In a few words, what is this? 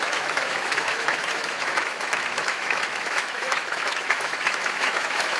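audience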